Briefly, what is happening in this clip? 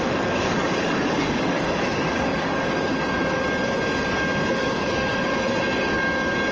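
Freight train of tank cars rolling past with steady wheel clatter over the rail joints.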